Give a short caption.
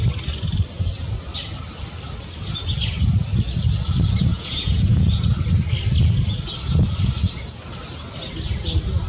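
Steady high-pitched insect drone of cicadas or crickets, with a few short bird chirps.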